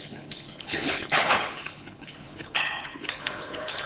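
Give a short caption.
Metal utensils clinking, knocking and scraping against a pan and dishes in irregular strokes.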